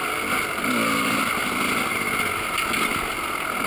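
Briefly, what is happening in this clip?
Dirt bike engine heard through a chest-mounted GoPro's waterproof case, its pitch rising and falling with the throttle on a slow trail ride, with a few sharp knocks now and then.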